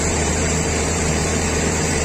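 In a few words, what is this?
fire engine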